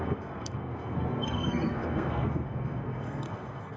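Steady outdoor traffic noise with a low hum, and a short knock about a third of a second in as a glass door is pulled open by its metal handle. A few brief high chirps sound near the middle.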